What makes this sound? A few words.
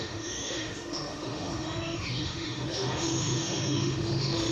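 bird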